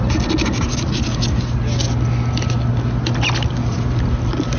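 A small Dexter knife blade scraping and slicing around a striped bass's cheek, in short scratchy strokes, over a steady low hum.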